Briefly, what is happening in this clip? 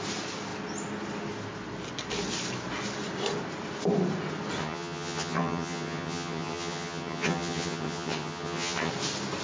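Cleaver tapping and scraping on a plastic cutting board as a fish is filleted: scattered light knocks and clicks.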